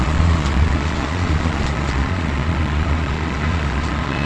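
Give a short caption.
Engine and road rumble heard from inside a moving bus, steady throughout.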